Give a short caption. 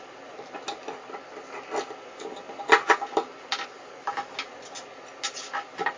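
Metal hand tools and small metal parts clicking and clinking as a stepper motor is unbolted from a 4th-axis rotary unit's aluminium bracket with hex keys and a wrench.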